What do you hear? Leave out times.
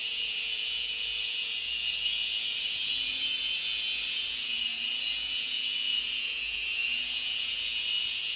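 Syma S110G micro RC helicopter in flight, its small electric rotor motors giving a steady high-pitched whine that rises and dips slightly in pitch as the throttle changes.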